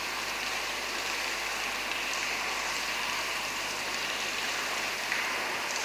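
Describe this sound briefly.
Water dripping in a large cavern: many drips overlap into a steady wash of sound, with a few louder single drops standing out now and then.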